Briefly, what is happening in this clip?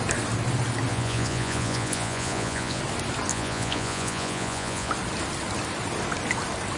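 Steady rainfall, an even patter with scattered louder individual drops striking hard surfaces.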